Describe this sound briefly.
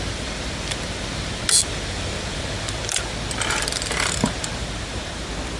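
Scattered mechanical clicks and ticks from a carp rod's spinning reel being handled, some in quick runs.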